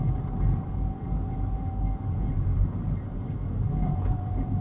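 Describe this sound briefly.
Low rumble of a car driving through city traffic.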